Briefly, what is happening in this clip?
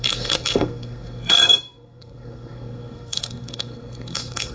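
Dungeness crab leg shell being cracked and picked apart by hand: a scattered series of small sharp cracks and clicks.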